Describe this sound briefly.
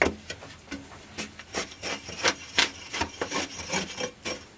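A hand hoe chopping and scraping into soft rock and dry earth.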